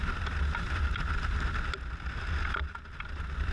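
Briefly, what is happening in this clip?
Wind rushing over a camera microphone on a Suzuki Burgman 650 maxi-scooter riding at speed, over the low rumble of the scooter and its tyres hissing on a wet road.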